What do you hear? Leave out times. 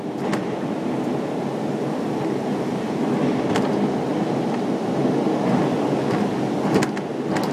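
Gateway Arch tram capsule climbing inside the arch.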